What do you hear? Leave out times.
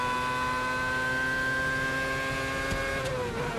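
A 2010 BMW Sauber Formula One car's 2.4-litre Ferrari V8 heard from the onboard camera at high revs. The engine note climbs slowly.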